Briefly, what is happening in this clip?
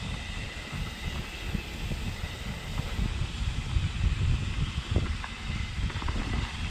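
Wind buffeting the microphone of a bike-mounted camera, with mountain bike tyres rolling and the bike rattling over a dirt trail on a descent.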